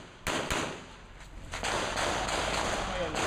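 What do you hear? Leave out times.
Pistol shots fired in quick succession during a practical-shooting stage: about seven sharp reports, some in quick pairs.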